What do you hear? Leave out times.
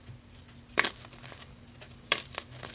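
Blocks of dyed gym chalk being squeezed and crushed by hand, giving irregular sharp crunches and cracks as the blocks snap and crumble, with softer gritty crumbling in between.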